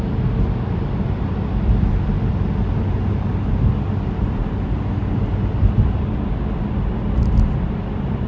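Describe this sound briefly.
Steady low rumble of a car driving through a road tunnel, heard from inside the car: tyre and engine noise at a constant cruise.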